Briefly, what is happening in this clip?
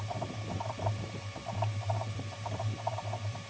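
Hand tap being turned with a tap wrench into a copper workpiece held in a lathe chuck.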